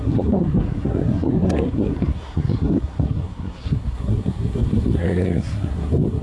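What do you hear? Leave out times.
Wind buffeting a handheld camera's microphone outdoors: an uneven low rumble that swells and drops throughout.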